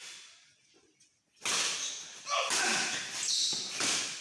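Badminton rackets hitting the shuttlecock in a rally: three sharp hits about a second apart, each ringing on in a large hall, with a short high squeal between the last two.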